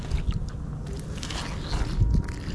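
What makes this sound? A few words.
wind noise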